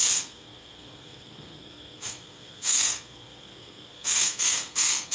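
Short hisses of compressed air from a tire inflator chuck fed in bursts through a tire valve into an aerosol can, pressurising it from about 20 toward 30 psi. One hiss about half a second in, a faint one and another near the middle, then four in quick succession near the end.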